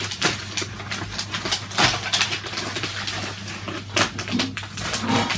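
Plastic sweet packaging crinkling and rustling in irregular crackles as a pack of individually wrapped marshmallows is handled and opened.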